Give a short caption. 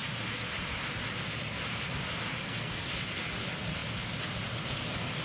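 Canadair CT-114 Tutor jet's turbojet engine running at taxi power as the jet rolls along the runway.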